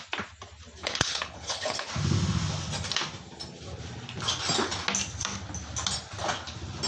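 Hand tools and small metal engine parts clinking and knocking, in a run of short irregular clicks, as valve covers are fitted to a scooter engine's cylinder head.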